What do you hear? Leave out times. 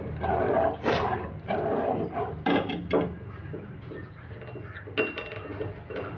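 Metal spoon stirring and scraping in an aluminium pot of milk and vermicelli, with repeated clinks and scrapes against the pot's sides and bottom.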